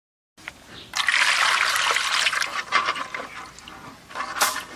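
Water splashing and trickling as a hand rubs and washes eggs in a shallow steel plate, with light clicks of eggs knocking against the metal. The water is loudest in the first couple of seconds and quieter after.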